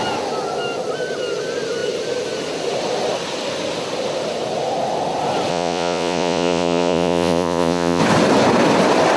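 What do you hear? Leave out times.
Ocean surf: waves breaking and washing up the beach in slow swells.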